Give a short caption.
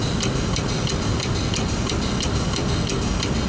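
Brass mechanical clock movement ticking steadily, its escapement giving sharp, evenly spaced clicks at a quick, unbroken beat.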